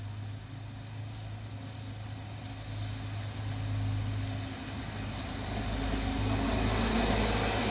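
A motor vehicle's engine hum and road noise passing close by. It grows steadily louder to a peak about seven seconds in, then begins to ease off.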